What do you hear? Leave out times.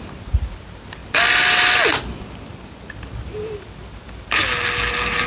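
Parkside Performance PDSSAP 20-LI A1 brushless impact driver running with no load, so the hammer does not engage.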